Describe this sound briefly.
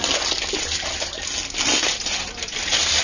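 Kikiam frying in hot oil in a wok, a steady sizzle with scattered crackles and pops. A chicken clucks in the background.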